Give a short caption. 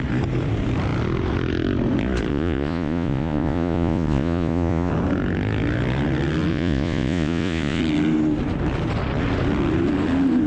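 Motocross bike engine heard from on board, revving hard and falling back over and over as the rider accelerates, shifts and brakes around the dirt track.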